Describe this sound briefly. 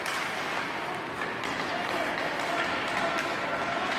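Echoing ice-rink sounds of hockey practice: hockey sticks and pucks clacking and pucks banging off the boards in scattered sharp knocks with a ringing tail, under indistinct voices calling out across the arena.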